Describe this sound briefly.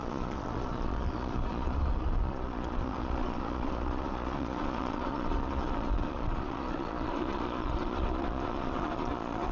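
Wind buffeting a handlebar-mounted microphone, over the steady rumble of tyres on asphalt, as a Ride1Up Cafe Cruiser e-bike rides along at speed.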